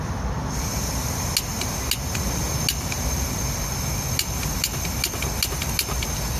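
Gas hissing steadily from an OEX canister stove's burner from about a second in, with eight sharp clicks of its igniter spread over the next few seconds as it fails to light. The owner suspects the cold is making the gas canister temperamental.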